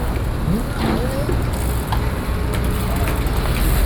In front of the entrance convenience stores, Sony PCM D50